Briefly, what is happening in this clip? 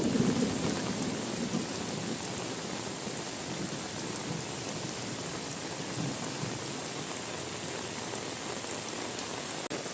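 Steady rain with thunder.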